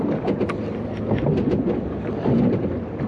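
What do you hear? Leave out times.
Wind buffeting the microphone and water against a small fishing boat's hull, over a steady low hum, with scattered short clicks and knocks.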